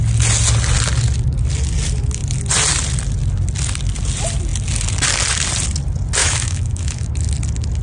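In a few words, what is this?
footsteps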